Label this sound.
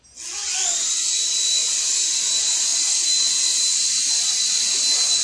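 RC helicopter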